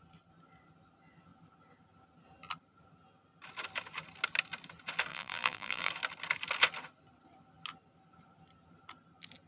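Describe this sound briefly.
Plastic film crinkling and rustling as hands handle an earbuds charging case.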